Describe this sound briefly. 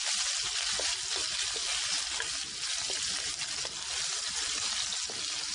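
Sliced onions sizzling as they sauté in hot oil in a nonstick wok, with a steady frying hiss and small ticks and scrapes as a wooden spatula stirs them.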